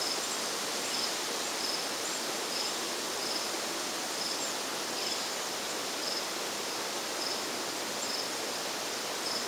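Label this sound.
cricket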